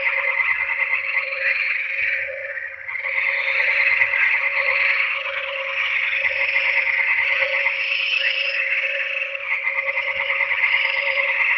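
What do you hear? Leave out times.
A dense chorus of many frogs calling, with fast rasping pulses that overlap continuously and a separate, lower repeated note pulsing steadily underneath.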